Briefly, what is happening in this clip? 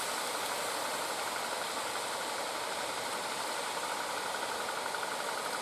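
Motors of small wooden outrigger fishing boats running steadily under power, a continuous fast mechanical clatter.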